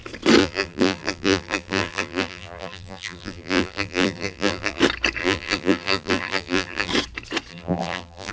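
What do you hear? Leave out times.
Close-miked mouth sounds of a person eating jjapaghetti black bean noodles: rapid wet chewing clicks.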